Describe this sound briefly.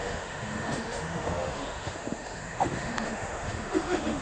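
Indistinct voices of people talking some way off, with footsteps on a paved path.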